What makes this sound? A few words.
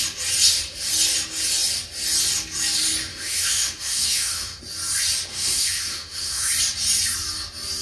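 sharpening stone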